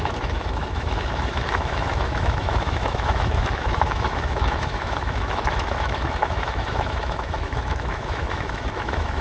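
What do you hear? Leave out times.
Steady car cabin noise while driving slowly: engine running and tyres rolling over a gravel road, a low rumble with many small crackles of gravel.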